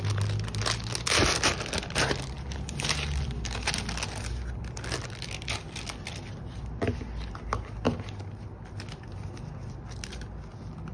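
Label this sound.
plastic bag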